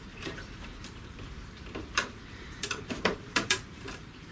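Small sharp clicks and taps of parts and a tool being handled while wires are connected to terminal blocks inside a portable stereo, about seven of them at irregular spacing, most bunched in the second half.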